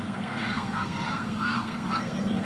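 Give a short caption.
Black-crowned night herons calling in a breeding colony.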